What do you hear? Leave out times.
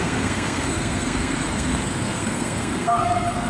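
ETR 252 'Arlecchino' electric train running past as it departs.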